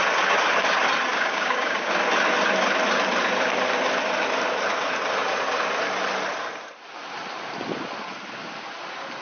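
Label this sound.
bus engine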